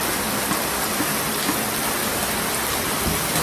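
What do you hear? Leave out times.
Chicken and vegetables sizzling in hot oil in a wok during stir-frying: a steady crackling hiss with scattered louder crackles.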